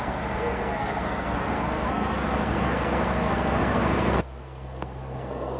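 A car approaching along an asphalt road, its tyre and engine noise growing steadily louder, cut off suddenly about three-quarters of the way through. What follows is a quieter outdoor background with a steady low hum.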